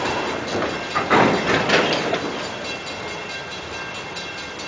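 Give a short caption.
Freight train's autorack cars rolling slowly past, steel wheels running on the rails with steady high-pitched tones over the rolling noise.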